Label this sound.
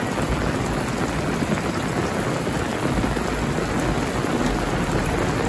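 rain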